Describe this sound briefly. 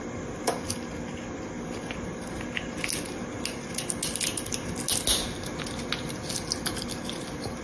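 Green-winged macaw cracking and chewing a nut held in its foot: scattered crunches and clicks of its beak working the shell.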